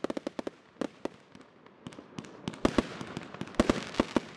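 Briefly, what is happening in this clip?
Zoomka/MC Fireworks 235-shot consumer fireworks cake firing a continuous barrage: shells launching and bursting in quick succession, with rapid clusters of sharp reports.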